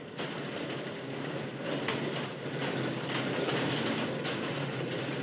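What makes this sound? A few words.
door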